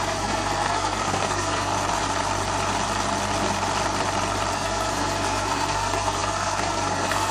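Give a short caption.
Steady hum and fan noise of a CO2 laser marking machine and its fume-extraction blower running while the laser engraves pine wood, with a constant low electrical hum underneath.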